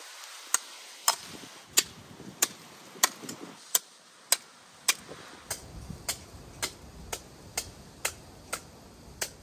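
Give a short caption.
A heavy knife chopping into a hanging lamb carcass.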